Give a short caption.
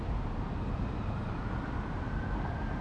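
Steady rumble of passing road traffic.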